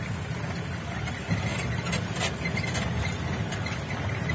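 Off-road jeep driving on a rough track, heard from inside the cab: a steady low engine-and-road rumble, with a couple of brief knocks or rattles a little after two seconds in.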